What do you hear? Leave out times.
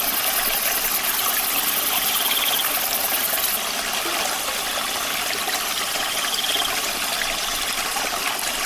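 Running water trickling steadily.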